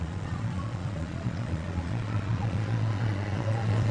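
Street traffic: a steady low rumble of car engines in a slow-moving queue, with no distinct events.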